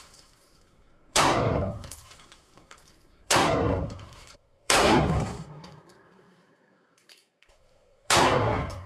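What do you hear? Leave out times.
Handgun shots fired in an indoor range.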